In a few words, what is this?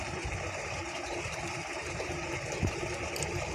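junglefowl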